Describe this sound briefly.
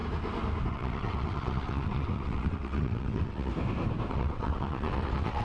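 Steam locomotive hauling coaches past, its exhaust and wheels running with a steady rumble.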